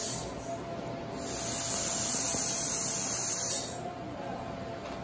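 Slow-speed dental handpiece with a disc trimming a temporary crown held in the fingers: a high, hissing whir in two runs, a short one and then a longer one that stops about three-quarters of the way through.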